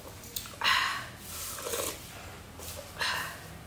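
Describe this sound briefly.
Close-up eating sounds of a person eating rice noodles.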